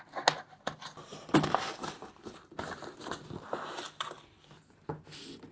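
Scissors cutting through packing tape on a cardboard shipping box, then cardboard flaps and packaging rustling as the box is opened. The sound is a string of sharp clicks and snips with rustles between them.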